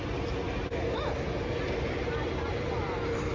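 Outdoor urban ambience: a steady low rumble with a faint steady hum and distant, indistinct voices.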